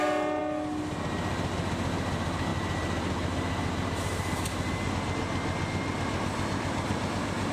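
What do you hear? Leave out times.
Norfolk Southern Dash 9-40CW locomotive's K5LA air horn sounding four blasts, the last one the longest, over the steady rumble of passing diesel locomotives hauling a coal train.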